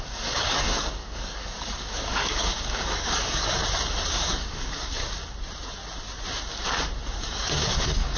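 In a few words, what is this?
plastic bag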